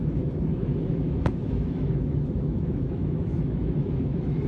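Airbus A321 in flight, heard from the passenger cabin: a steady, heavy low rumble of engine and airflow noise. A single sharp click comes about one and a half seconds in.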